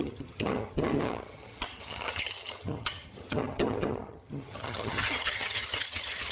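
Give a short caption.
Ice rattling inside a stainless steel tin-on-tin cocktail shaker in the wet shake with ice that follows a dry shake of egg white. First come scattered clinks of ice and metal as the tins are joined.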